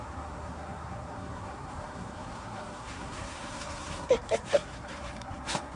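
A Shiba Inu whines three times in quick succession, short high-pitched whimpers a little over four seconds in, over a steady outdoor background hiss. A few short crackles follow near the end.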